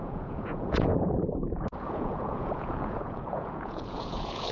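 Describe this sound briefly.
Seawater sloshing and splashing against an action camera held at the surface while a surfer paddles a surfboard, over a heavy low rumble of water and wind on the microphone.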